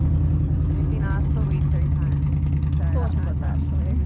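An engine idling with a steady low hum, with faint voices over it.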